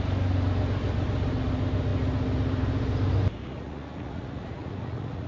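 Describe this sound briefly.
Boat engine running with a steady low drone over wash and wind noise.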